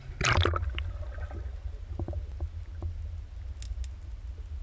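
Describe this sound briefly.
A GoPro camera plunged into lake water.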